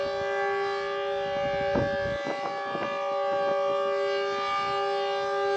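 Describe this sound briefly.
H.O.R. Super-Sirex 15 rotating warning siren sounding a steady full-alert tone at full speed. Its rare 7/10 port ratio gives a two-note chord with an ominous sound.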